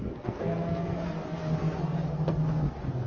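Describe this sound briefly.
Waves washing up a concrete boat ramp and wind buffeting the microphone as a boat on its trailer is backed into the sea.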